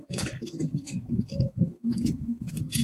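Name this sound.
hiss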